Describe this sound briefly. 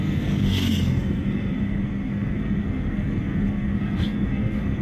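Car driving along a road, heard from inside: a steady low rumble of engine and road noise, with a few short louder rushes.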